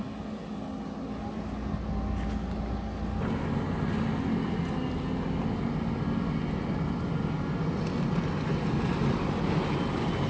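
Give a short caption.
Long-reach excavator's diesel engine running steadily as it digs mud, with a fainter high whine that rises and falls as the boom works.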